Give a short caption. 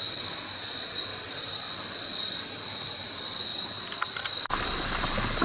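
Evening insect chorus: a steady high-pitched drone that holds throughout.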